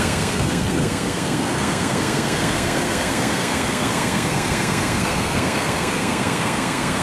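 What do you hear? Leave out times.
Bay of Bengal surf breaking and washing up a sandy beach: a steady, continuous rushing of waves.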